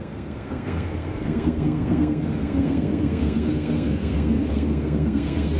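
Berlin U-Bahn train on the U2 line, its rumble swelling about half a second in and then holding steady. High-pitched wheel squeal joins in the second half.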